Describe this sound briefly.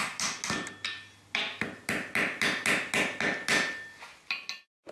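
A small steel hammer tapping in a quick run of light, ringing strikes on a small ball peen hammer head, seating it onto its wooden handle.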